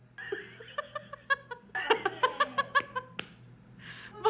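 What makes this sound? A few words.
laughter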